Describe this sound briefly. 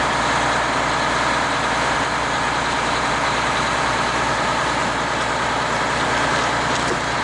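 Mobile crane's diesel engine running loudly and steadily at a constant speed, powering the hoist while a pool shell hangs on the hook.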